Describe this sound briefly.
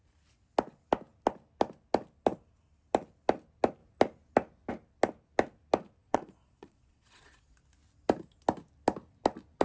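Hammer pounding a piece of sun-dried stingray on a wooden block.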